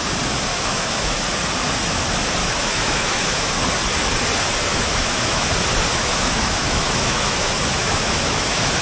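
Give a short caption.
Waterfall pouring into a pool, with a shallow stream running over stones: a steady rush of water.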